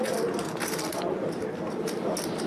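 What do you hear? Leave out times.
Poker chips clicking as a player shuffles them at the table: a quick, irregular run of light clicks.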